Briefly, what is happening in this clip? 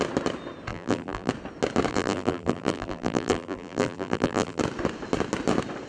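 Aerial fireworks bursting in a rapid, continuous barrage.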